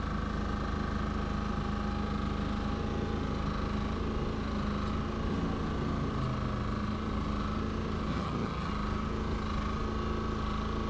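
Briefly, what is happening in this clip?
Steady running of airport ramp machinery: a constant high whine over a low engine hum.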